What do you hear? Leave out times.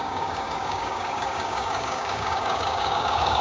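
Loksound 5 sound decoder in a Heljan Class 33 model locomotive playing the SWD recording of a Class 33's Sulzer diesel engine running, through a 27 mm bass-enhanced speaker.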